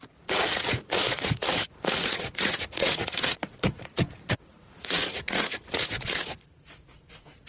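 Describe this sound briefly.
Slime being pressed and kneaded by hand, giving runs of small sticky pops and crackling clicks.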